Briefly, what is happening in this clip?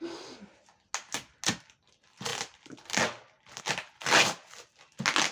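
Plastic parcel wrapping and tape crinkling and tearing in irregular bursts as they are slit and pulled open off a cardboard box.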